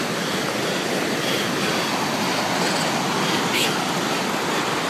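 Steady rushing of river water, an even hiss without a rhythm. A single brief sharp click about three and a half seconds in.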